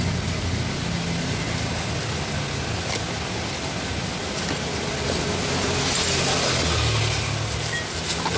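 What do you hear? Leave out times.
Cardboard parts boxes and clear plastic bags being handled and rustled, with a few light clicks, over a steady low rumble that swells and fades a few times.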